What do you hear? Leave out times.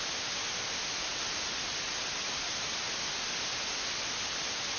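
Television static: the steady hiss of a no-signal channel, strongest in the high end.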